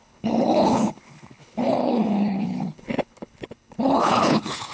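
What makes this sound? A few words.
dog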